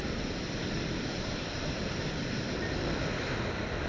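Steady rush of wind and water from a motorboat under way, picked up by a camera mounted on the hull, with wind buffeting the microphone.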